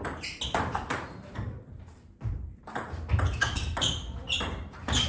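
Table tennis ball clicking back and forth in a rally, striking the bats and bouncing on the table in quick, sharp pings, with a short break about two seconds in before the hits resume.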